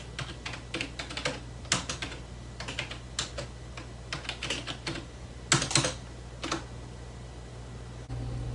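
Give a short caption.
Typing on a computer keyboard: irregular key clicks in short runs.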